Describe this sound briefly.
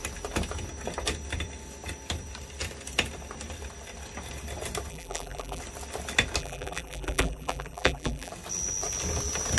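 Twin-shaft shredder running with a low drone, its hooked steel cutters cracking and crunching hard blocks of brick-like material, with many irregular sharp cracks and knocks.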